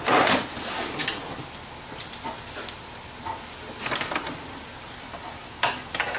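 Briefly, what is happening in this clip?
Screwdriver turning small screws into the plastic casing of an Epson ET-2720 printer.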